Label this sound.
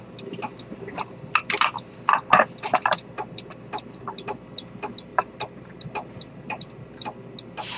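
pocket watch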